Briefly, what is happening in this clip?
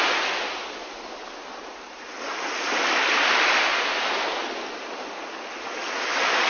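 Ocean surf breaking and washing up a flat sandy beach.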